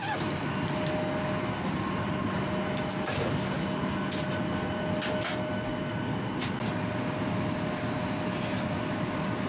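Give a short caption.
Steady hum of a parked airliner's cabin.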